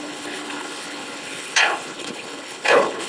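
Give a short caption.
Aerosol can of canola oil cooking spray hissing as it coats the inside of a new steel offset smoker's cooking chamber to season it. Several sharp knocks cut through.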